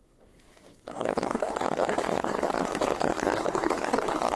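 Very heavy rain pouring down: a dense hiss of countless drop impacts that comes in suddenly about a second in.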